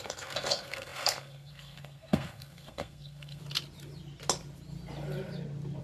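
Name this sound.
wok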